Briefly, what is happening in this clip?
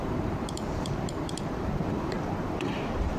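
Computer keyboard and mouse clicking in scattered, irregular taps as figures are keyed in and buttons clicked.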